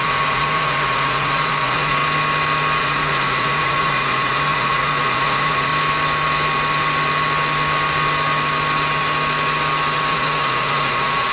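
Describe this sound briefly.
Aciera F1 milling machine's spindle running with a small end mill cutting a copper watch case, a steady whine with the hiss of the cut.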